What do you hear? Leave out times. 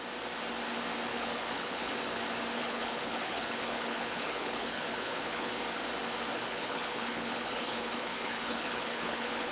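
Steady hum and air noise of running laboratory equipment.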